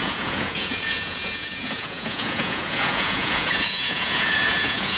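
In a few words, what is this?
freight train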